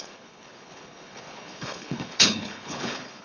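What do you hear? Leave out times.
Two Siberian husky puppies play-fighting: scattered scuffles and short dog noises, fairly quiet.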